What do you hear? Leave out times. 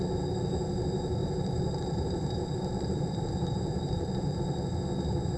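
Steady rumble of a cable-camera rig running along its wire, with a faint steady high whine over it.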